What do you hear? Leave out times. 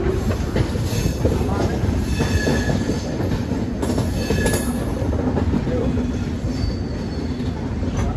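Karnavati Express passenger train rolling out of the station. Its wheels clatter over rail joints and points, with a couple of brief wheel squeals.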